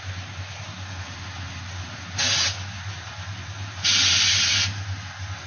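Air-ride suspension valves on a pickup venting air from the air bags in two sharp hisses, a short one and then a longer one lasting nearly a second, as the truck is let down. A steady low hum continues underneath.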